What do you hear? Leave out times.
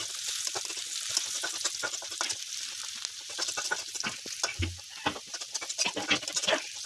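Chopped garlic, onion, green chillies and taro leaves frying in oil in a wok, with a spatula scraping and tapping against the pan.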